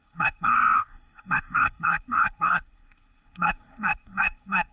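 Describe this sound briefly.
Geese honking.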